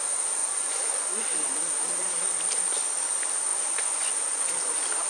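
Insects making a continuous, steady, high-pitched drone.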